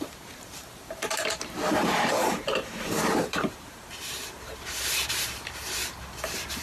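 Paper towel rubbing clear paste wax over a stained wooden chest: soft scuffing strokes, louder in the first half, with a few light clicks about a second in.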